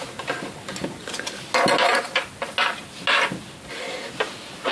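Small hard plastic Playmobil parts being handled and set down on a tabletop: a series of short clicks and knocks, with a quick cluster about one and a half seconds in.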